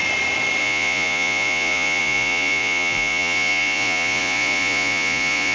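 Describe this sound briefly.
Electric food processor running at full speed, pureeing sweet potato hummus: a loud, steady high motor whine with the churn of the thick purée beneath it.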